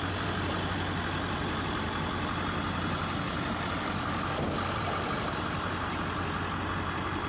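Pickup truck engine idling steadily, with one short knock about four seconds in.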